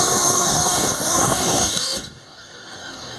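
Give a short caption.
Ex4 Pro quadcopter's motors and propellers whining steadily as it hovers low and sets down.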